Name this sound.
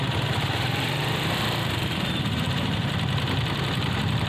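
motorcycle engine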